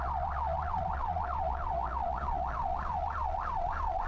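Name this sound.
siren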